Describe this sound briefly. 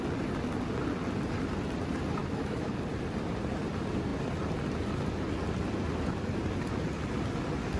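Steady rain falling, a continuous even hiss of drops.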